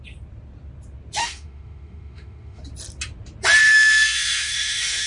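Pneumatic air ratchet running for about two seconds, a steady whine over loud air hiss, as it drives in a lower splash-shield bolt. A few light clicks come before it.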